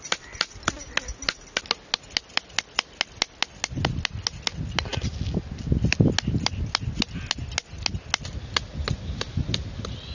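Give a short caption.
Heavy kitchen knife chopping raw mutton into mince on a wooden log block, repeated sharp strikes in a quick, even rhythm.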